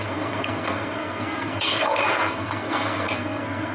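Steel ladle stirring and scraping mutton against the sides of an aluminium pressure cooker as the meat is braised dry in spices (kosha), with clinks of metal on metal and the strongest scrape about two seconds in. A steady low hum runs underneath.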